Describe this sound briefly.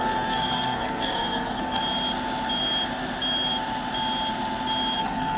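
Vacuum road-sweeper truck running with its suction fan on, a loud steady roar with a constant whine, gradually fading as it moves away.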